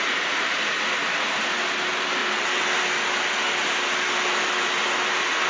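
Shop vac running steadily, its air blowing into an inflatable vinyl pool to inflate it: an even rushing noise with a constant hum.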